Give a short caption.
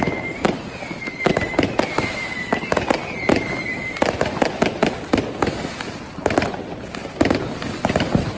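Many fireworks and firecrackers going off at once, a dense, unbroken run of cracks and bangs.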